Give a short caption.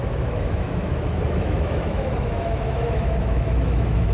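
Steady low rumble with a fainter hiss above it and a faint hum running through it; no clear calls stand out.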